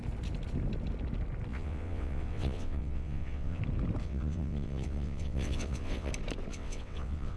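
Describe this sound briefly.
Mountain bike riding a dirt trail: heavy wind rumble on the microphone, tyre noise on the dirt, and irregular rattles and knocks from the bike over bumps.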